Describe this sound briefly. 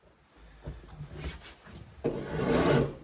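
A hand file rasping along the jigsaw-cut edge of a timber board in long strokes, smoothing out the rough cut.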